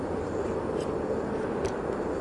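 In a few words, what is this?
furnace burner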